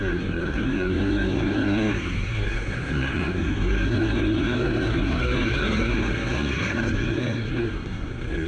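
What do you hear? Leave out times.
A 155cc pitbike engine racing on a dirt track, repeatedly revving up and easing off through the corners, with wind rush over it.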